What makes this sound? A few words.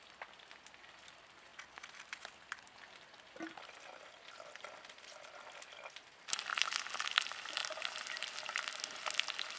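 rain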